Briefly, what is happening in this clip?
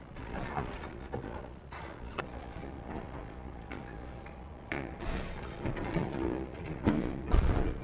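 Thin wire being wrapped around a row of steel nails set in a wooden board: irregular clicks, taps and short scrapes of wire against the nails and wood, with hands handling the wire.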